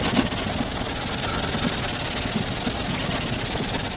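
A cloth rubbing finish into a white oak board, a steady scrubbing that stops just after the end.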